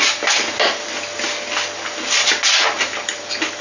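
A man chewing a mouthful of food, with a few faint clicks and smacks.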